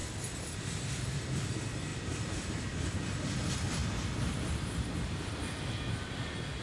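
Double-stack intermodal freight train rolling past: a steady low rumble of the container-laden well cars' wheels on the rails, with light clicking, loudest about halfway through.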